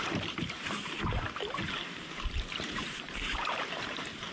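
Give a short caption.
Paddling a canoe.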